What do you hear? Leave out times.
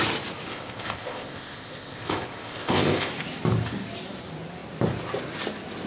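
Rose-ringed parakeet flapping its wings and shuffling about.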